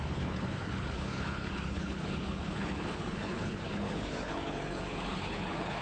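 A motor vehicle engine running steadily with a low-pitched drone, and a faint rising whine about four and a half seconds in.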